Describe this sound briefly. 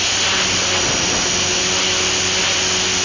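Blade mCP X BL micro RC helicopter in flight, heard from on board: a loud, steady high-pitched electric motor whine over the buzz of the rotors.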